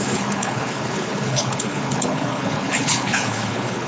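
Several faint computer mouse clicks over a steady low hum of room and microphone noise.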